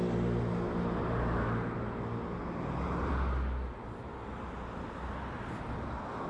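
Road traffic: a motor vehicle passing close by, its engine hum loud for the first four seconds and then dropping away, with steady traffic noise after.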